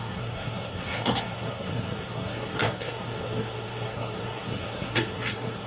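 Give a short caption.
Steel tools clinking and clanking against a diesel unit injector held in a bench vise as a large open-end spanner is fitted to its nut.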